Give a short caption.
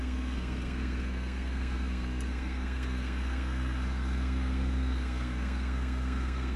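Kubota B2620 compact tractor's three-cylinder diesel engine running steadily.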